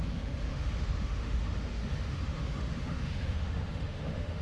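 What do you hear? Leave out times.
Diesel train engine running with a deep low rumble.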